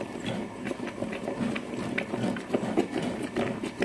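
Tabletop stone wet grinder running, its steel drum turning against the stone rollers as it churns soaked urad dal into fluffy idli batter, which has been ground for about fifteen minutes. A steady mechanical running with scattered light clicks and knocks.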